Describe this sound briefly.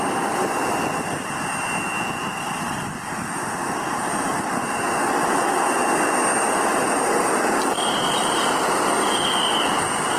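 Embraer 175 regional jet's turbofan engines running at taxi power, a steady roar with a high whine.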